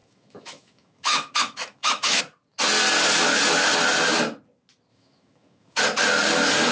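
Cordless drill boring into the end of a debarked wooden branch: a few short trigger bursts, then two steady runs of about two seconds and a second and a half, with a pause between.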